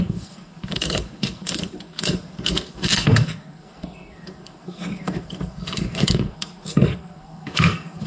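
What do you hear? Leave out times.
Screwdriver working the float-bowl screws out of a Suzuki LT185 carburetor, with scattered clicks and knocks as metal parts and hand tools are handled and set down on the workbench. A steady low hum runs underneath.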